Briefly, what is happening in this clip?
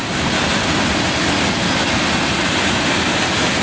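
A freight train of CSX hopper cars rolling steadily past, its steel wheels clattering over the rail joints in a continuous loud rolling noise.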